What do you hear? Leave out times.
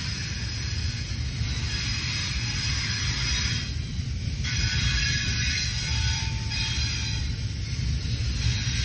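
Union Pacific double-stack intermodal container train rolling past: a steady low rumble of wheels on rail with a hissing high end.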